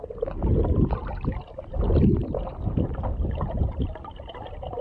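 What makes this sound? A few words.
stream water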